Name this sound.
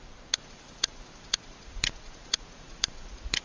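computer mouse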